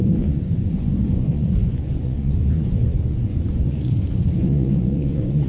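Steady rain falling over a lake, heard from under a covered shelter, with a deep steady rumble beneath it and faint scattered drop ticks.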